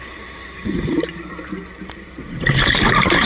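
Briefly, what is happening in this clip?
Scuba diver breathing through a regulator underwater.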